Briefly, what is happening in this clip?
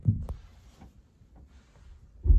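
A few dull thumps and knocks at irregular intervals.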